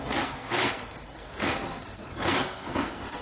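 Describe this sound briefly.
Metal pots clanking and scraping as a stainless steel stockpot is lifted off a steel-drum rocket stove and set down on a table with other pots: a string of irregular sharp clinks and knocks.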